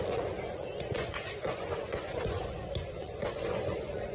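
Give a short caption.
Aerial sky-shot fireworks launching and bursting overhead.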